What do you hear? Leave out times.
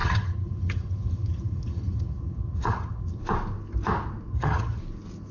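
Chef's knife chopping onion and garlic on a bamboo cutting board: single cuts in small groups.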